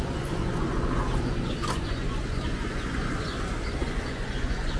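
Outdoor park ambience: a steady low rumble of traffic, with an engine hum that fades out about two seconds in, and faint bird chirps.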